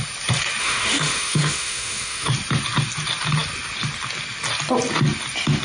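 Irregular light taps and knocks, about two a second and louder near the end, as a glass measuring cup is shaken and tapped against a bottle's neck to pour baking soda in.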